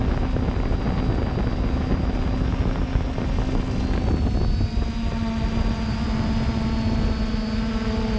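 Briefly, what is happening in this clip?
3DR Iris+ quadcopter's four electric motors and propellers whining steadily in flight, heard from the drone's own camera, with a low rumble of wind on the microphone.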